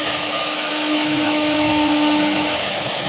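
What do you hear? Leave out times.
Handheld plunge router running continuously as its bit cuts into a wooden door panel, a steady high whine.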